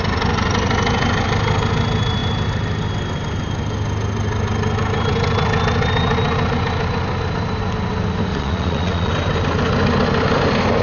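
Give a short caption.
Diesel locomotive hauling a freight train of tank wagons, its engine working hard under load with a steady deep throb.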